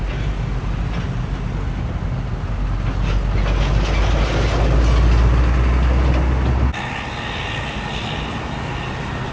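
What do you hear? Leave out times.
Heavy diesel trucks, a Mercedes-Benz Actros tractor-trailer among them, driving past in slow traffic with motorcycles.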